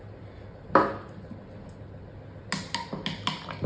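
Silicone spatula knocking and scraping against small plastic beakers: one sharp click about a second in, then a quick run of light taps near the end.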